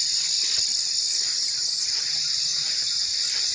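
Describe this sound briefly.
Steady, high-pitched chorus of insects trilling, with one fast pulsing trill over a continuous higher hiss.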